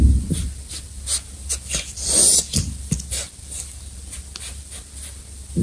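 A cat's low rumble lasting about a second at the start, and again near the end, with soft scattered clicks and one short breathy rush in between as the kittens nurse.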